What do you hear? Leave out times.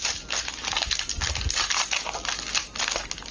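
Foil booster pack of Pokémon trading cards crinkling as it is torn open by hand, a dense run of crackles.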